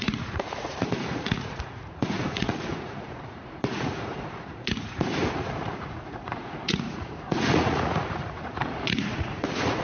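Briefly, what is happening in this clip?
Fireworks display: aerial shells bursting in an irregular string of about twenty sharp bangs, each trailing off in an echo.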